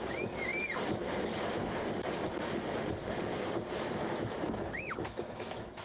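A free-fall drop ride plunging down its tower: a loud, steady rush of wind and rumble from the falling car, with short riders' screams about half a second in and again about five seconds in.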